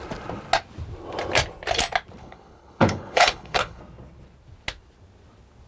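Bolt-action rifle being handled and its bolt worked after the shot: a quick series of sharp metallic clicks and clacks, about seven, then it goes quiet.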